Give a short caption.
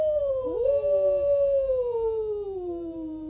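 Wolves howling in overlapping long howls. One howl is already sounding and slowly drops in pitch.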